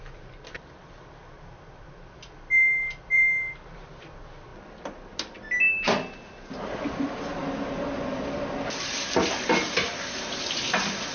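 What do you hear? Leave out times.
Front-loading washing machine.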